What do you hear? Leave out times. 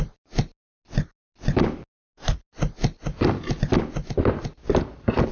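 A run of short, sharp knocks.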